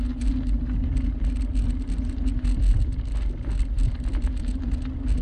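A bicycle riding along a canal towpath, heard from a GoPro on the bike: wind rumble on the microphone and tyre noise, with frequent small clicks and rattles. A steady hum runs under it and stops near the end.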